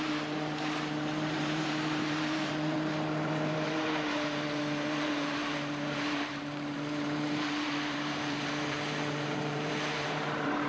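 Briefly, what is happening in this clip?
Threshing mill driven by a vintage tractor, running steadily while threshing oats. It gives a continuous hum whose pitch shifts slightly a few times.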